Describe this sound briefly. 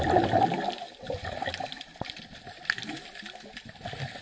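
Underwater bubbling and gurgling heard through an action camera's waterproof housing, as a scuba diver exhales.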